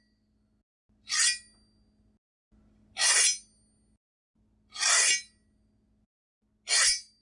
Sound effects > Objects / House appliances
dmc or hollywoodedge inspired shing ring and light sword hit sound 07282025
sounds of sword or knife shing slide with light hits. recorded from silverware fork and cleaver knife sounds.
blade, ding, fighting, hit, knife, light, medieval, metal, schwing, slide, sword, weapon